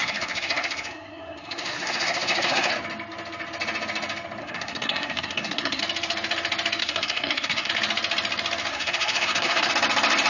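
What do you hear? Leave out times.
Wood lathe motor humming steadily while a gouge cuts into a spinning stone pine blank, roughing it down to round.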